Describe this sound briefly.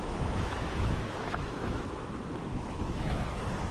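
Surf washing and breaking on a rocky shore, mixed with gusting wind rumbling on the microphone.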